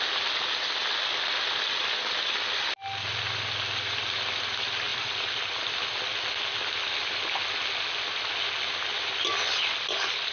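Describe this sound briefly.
Prawns sizzling steadily in hot oil in a kadai.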